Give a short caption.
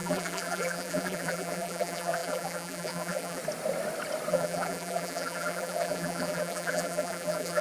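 Muffled, steady water noise picked up by a camera held underwater, with a few sharp clicks.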